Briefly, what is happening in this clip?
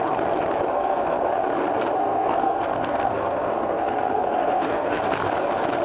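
Caboose rolling along the track: a steady rumble of its wheels on the rails, with faint irregular clicks from the rail joints.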